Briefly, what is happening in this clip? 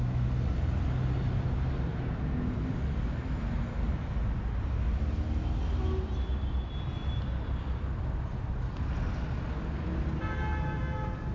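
Busy city street traffic: cars and buses running past with a steady low rumble.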